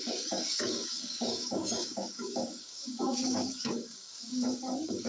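A wooden spatula stirring and scraping chicken pieces around a nonstick wok, a quick run of knocks and scrapes, several a second. Salt is being mixed in while the chicken is fried down.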